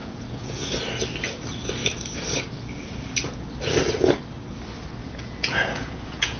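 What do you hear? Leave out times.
Irregular clinks and taps of a spoon and chopsticks against ceramic bowls and plates while eating, with a few brief mouth sounds of eating between them.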